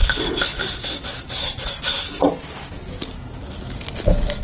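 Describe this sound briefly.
Close-up food-prep handling: black nitrile gloves rubbing and crinkling as a hand presses a disc of yeast dough flat on a wooden tabletop, with scattered light taps.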